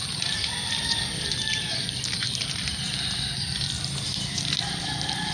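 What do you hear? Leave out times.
Kittens crunching dry kibble and knocking against plastic feeding plates, with sharp little clicks now and then. Birds call faintly in the background over steady outdoor ambience.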